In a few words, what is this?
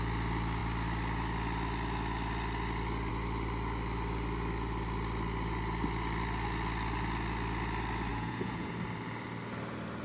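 tractor engine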